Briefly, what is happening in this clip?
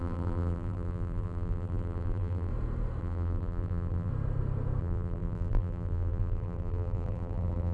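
Motor scooter's engine running at a steady cruising speed with road noise.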